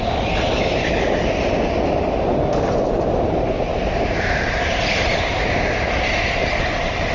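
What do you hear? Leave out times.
Go-kart running at racing speed.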